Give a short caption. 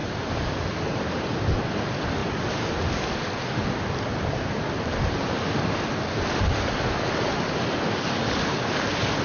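Rough sea with waves breaking and surf rushing, and wind buffeting the microphone in uneven low gusts.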